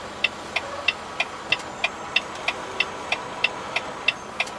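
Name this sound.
turn signal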